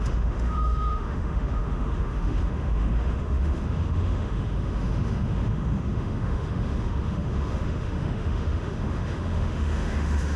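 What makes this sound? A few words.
reversing alarm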